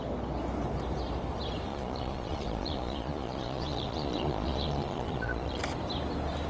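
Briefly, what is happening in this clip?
Many small birds chirping over a steady low rumble from an NJ Transit PL42AC diesel locomotive and its train approaching in the distance.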